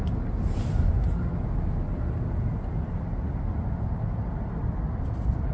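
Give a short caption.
Steady low outdoor rumble with many small clicks and scuffs scattered through it.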